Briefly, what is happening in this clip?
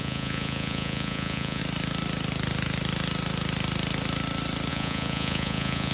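Honda self-propelled walk-behind grass mower's small engine running steadily under load as it cuts tall grass.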